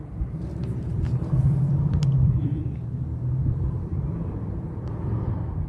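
Low rumble of a passing motor vehicle, swelling about one and a half seconds in and fading slowly.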